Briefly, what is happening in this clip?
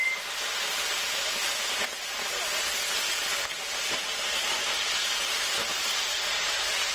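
Fireworks castle burning: the spinning fire wheels and fountains on the tower give a loud, steady hiss.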